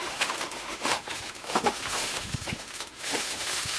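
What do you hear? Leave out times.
Small cardboard blind boxes being pulled open by hand and the foil bags inside crinkling, an irregular run of sharp crackles and rustles.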